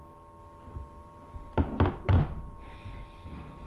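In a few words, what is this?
thump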